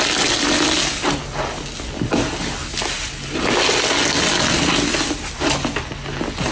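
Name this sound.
sponge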